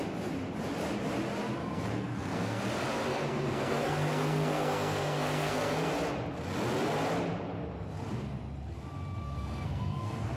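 Monster truck's supercharged V8 engine revving hard. It builds to its loudest about halfway through, drops for a moment, takes another short burst of throttle, then eases back to a lower run.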